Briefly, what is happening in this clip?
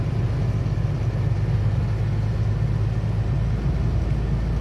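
Truck engine running and road noise heard from inside the moving cab, a steady low rumble.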